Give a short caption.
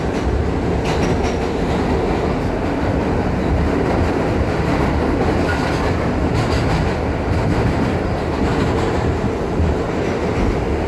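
New York City subway car running on the track, heard from inside the car: a steady rumble of wheels and running gear, with a sharper clack now and then over the rails.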